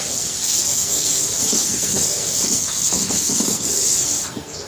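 Handheld whiteboard eraser rubbing back and forth across a whiteboard: a faint, steady scrubbing that stops about four and a half seconds in.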